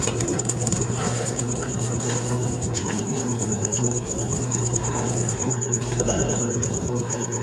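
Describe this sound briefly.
Rapid, evenly pulsed high-pitched chirping of an insect, continuing throughout, over a steady low hum.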